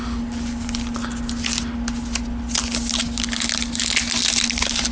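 Foil wrapper of a 2020 Donruss baseball card pack being torn open by hand. After a few light clicks, a dense crinkling and tearing of the foil starts about three seconds in and grows louder, over a faint steady hum.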